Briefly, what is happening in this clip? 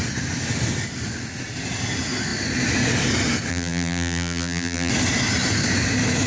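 Intermodal freight train's cars rolling past at close range: steel wheels on the rails making a steady rumble and rattle.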